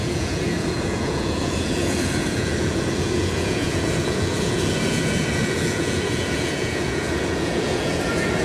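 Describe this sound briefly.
Freight train cars (tank cars, covered hoppers and gondolas) rolling past: a steady rumble of steel wheels on the rails with a held squealing tone.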